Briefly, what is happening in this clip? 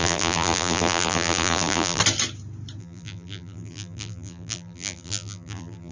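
Domestic pigeon cooing.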